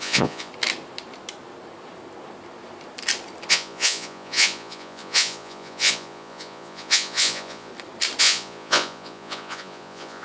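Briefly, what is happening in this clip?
A 3x3 speedcube's layers being turned by hand during a solve: irregular sharp clicks and clacks in quick clusters, with short pauses between the clusters.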